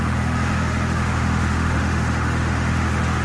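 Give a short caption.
Ford 3600 tractor's three-cylinder engine running steadily while working a tilled field.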